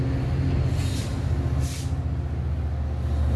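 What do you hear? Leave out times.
Freight train of autorack cars rolling past: a steady rumble of steel wheels on rail with several sharp clicks.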